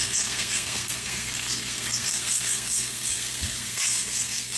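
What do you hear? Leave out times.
Raw ground pork sizzling in hot oil with sautéed onions in a frying pan, being broken up and stirred with a wooden spatula.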